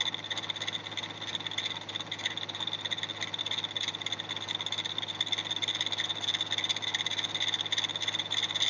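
Jet JMD-18 mill-drill running a 3/8-inch carbide end mill at 1600 RPM, cutting a full-depth keyway in annealed 4140 steel at a slow 1 inch per minute feed. Steady cutting sound with a constant high whine over the hum of the machine's motor and spindle.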